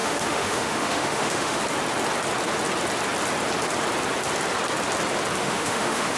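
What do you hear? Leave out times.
Steady rain on a window: an even hiss of rainfall with many scattered sharp drop ticks.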